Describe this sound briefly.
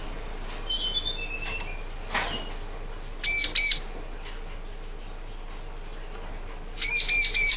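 Bar-winged prinia (ciblek) calling.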